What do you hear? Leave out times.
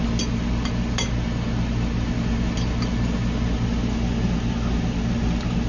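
Steady low hum in a small room, with a few light clicks and clinks of a fork against a plate as someone takes a bite and chews.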